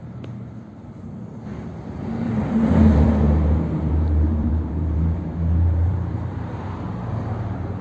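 Thunder rumbling: it builds about one and a half seconds in, peaks a second later, then rolls on in a few low swells before fading.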